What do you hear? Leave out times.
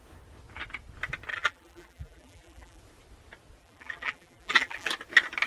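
Handheld deer rattling call worked in short bursts of hard plastic clicking and clattering, several clicks to a burst with pauses between, to imitate bucks sparring.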